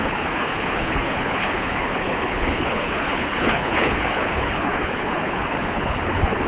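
Sea surf breaking and washing through the shallows: a steady, loud rush of waves.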